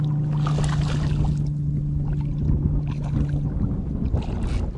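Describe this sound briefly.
Water splashing and sloshing as a hooked fish thrashes at the surface beside a wading angler.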